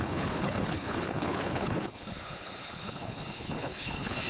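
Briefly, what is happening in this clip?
F-35C Lightning II's F135 jet engine on a carrier flight deck: a loud jet roar as the fighter comes in to land.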